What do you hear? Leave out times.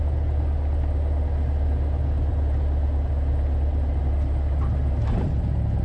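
Single-engine light aircraft's piston engine and propeller running at high power through the takeoff roll and liftoff, heard from inside the cockpit as a steady drone.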